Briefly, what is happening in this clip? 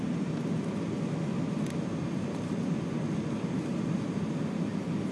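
Steady cabin noise inside a Lufthansa Airbus A319 descending on approach: the jet engines and the airflow over the fuselage make a low, even rumble that does not change.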